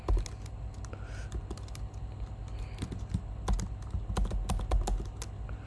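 Typing on a computer keyboard: an uneven run of key clicks, a few louder than the rest.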